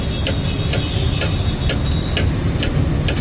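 Metal clicks from a spanner working the engine oil drain bolt on an autorickshaw, a sharp click about two or three times a second over a steady low rumble.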